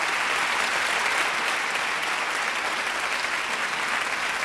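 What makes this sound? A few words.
audience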